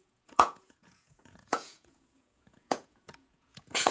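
Three sharp knocks about a second apart, a fainter fourth one, then a short noisy burst near the end.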